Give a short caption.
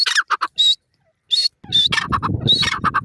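Female grey francolin calling.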